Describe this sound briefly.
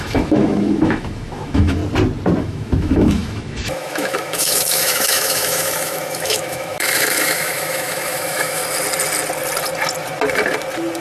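A few knocks as a plastic bottle is handled.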